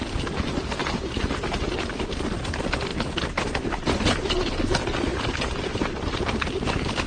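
Footsteps of someone walking on a gravel trail, irregular steps over a steady low rumble.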